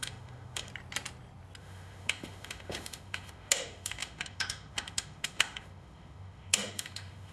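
Irregular metallic clicks of a wrench tightening the rocker arm bolts on a 7.3 IDI diesel's cylinder head, in small clusters around three and a half and six and a half seconds in, over a faint steady low hum.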